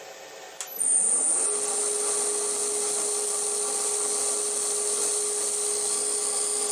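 Milling machine spindle switched on with a click about half a second in, its motor running up to speed within about a second and then running steadily with a steady hum and a high whine.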